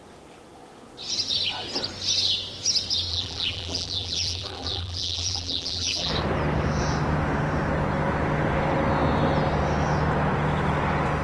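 Small birds chirping busily for about five seconds over a faint low hum. Then a steady rushing noise with a low hum takes over and lasts about five seconds before dropping away.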